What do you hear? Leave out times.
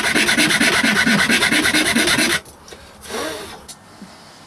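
Hand file rasping the sawn edges of a thin plywood cover in quick, even back-and-forth strokes, smoothing the rough-cut shape.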